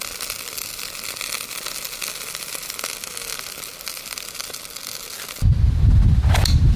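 Chicken and tomato skewers sizzling on a hot grill, a steady high hiss for about five seconds. It gives way to a loud low rumble of handling noise, with one sharp click in it, while a knife is handled.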